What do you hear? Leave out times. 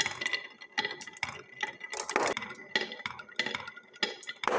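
Marbles rolling down HABA wooden wavy-groove marble-run slopes, clicking and clattering against the wood and each other.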